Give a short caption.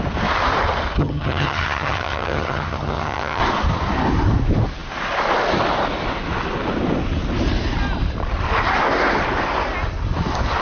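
Skis scraping and carving over packed snow during a downhill run, the noise surging and easing with each turn, under heavy wind buffeting the camera microphone.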